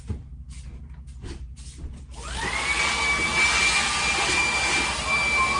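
A few soft taps, then about two and a half seconds in a cordless stick vacuum cleaner switches on. Its motor spins up to a steady high whine over a rush of air.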